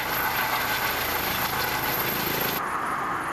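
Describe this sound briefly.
Trauma helicopter's turbine engines and rotor running loud and steady as it lifts off.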